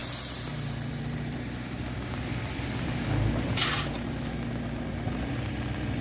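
Engines of a small hydraulic grab excavator and a three-wheeled công nông truck running steadily while the grab loads crushed stone into the truck bed. A rush of stone pours from the grab at the start, and a short sharp noise comes about three and a half seconds in.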